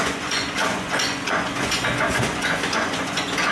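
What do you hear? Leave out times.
Red shop engine hoist being worked to take up the weight of the engine.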